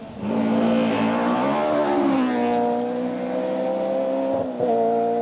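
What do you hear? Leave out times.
Rally-prepared Volkswagen Polo engine pulling hard on a gravel stage.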